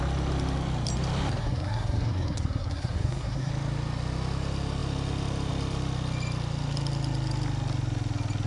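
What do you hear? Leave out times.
Motorcycle engine running steadily while riding along a rough gravel and dirt track.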